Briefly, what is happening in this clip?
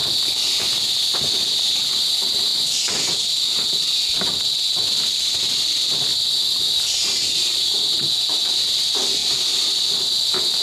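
Rainforest insect chorus.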